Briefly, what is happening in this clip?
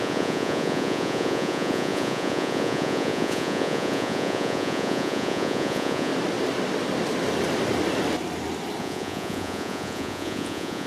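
Steady rush of flowing water in a long concrete stair tunnel.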